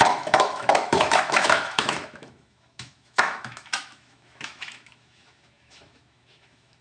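Plastic speed-stacking cups clattering quickly against each other and the mat as a 3-3-3 set is stacked and brought down, a rapid run of clicks over about two and a half seconds. A single loud clack about three seconds in, then a few light taps of cups.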